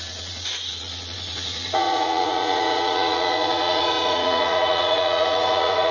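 CSX diesel locomotive's air horn sounding one long, steady chord-like blast, starting a little over one and a half seconds in, over the low drone of the passing locomotives' diesel engines.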